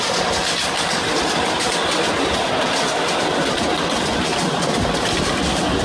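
Ride-on miniature railway train rolling along its narrow-gauge track, with a steady rolling noise from the wheels and scattered clicks as they pass over the rail joints.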